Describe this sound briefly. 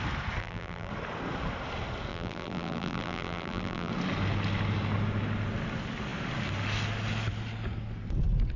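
Pickup truck driving on a wet, muddy gravel road: tyres hissing through water and slush, with wind rushing over the microphone.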